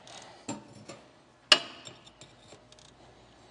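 Small clicks and clinks of a metal wrench being handled and fitted onto a brake caliper bolt, with one sharp metal clank about one and a half seconds in.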